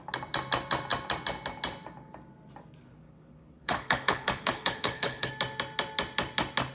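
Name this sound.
spoon on pot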